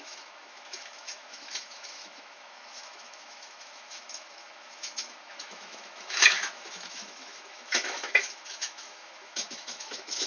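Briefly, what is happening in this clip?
Scattered work noises: rustling, light clinks and knocks from hanging a sculpture and moving a metal stepladder. A few louder knocks are spread through.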